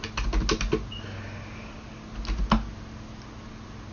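Computer keyboard typing: a quick run of keystrokes in the first second, then a couple more keystrokes about two and a half seconds in.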